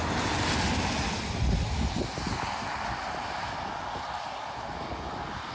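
Vauxhall Astra estate police car passing at speed on a soaked road, its tyres hissing through surface water, loudest about one and a half seconds in and then easing off as it draws away.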